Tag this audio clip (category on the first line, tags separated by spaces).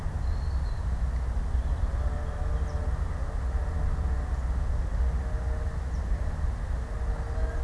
Soundscapes > Nature
natural-soundscape raspberry-pi nature phenological-recording soundscape meadow alice-holt-forest field-recording